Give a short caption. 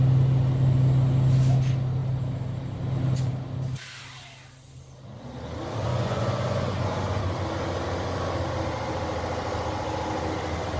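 A Peterbilt 367 dump truck's diesel engine runs steadily.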